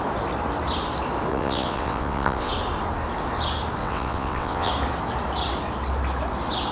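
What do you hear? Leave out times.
Wind rustling through a tree's leaves as a steady hiss.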